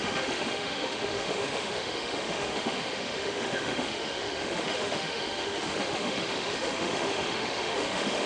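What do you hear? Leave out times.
Freight train of tank cars rolling past steadily, with continuous wheel-on-rail noise.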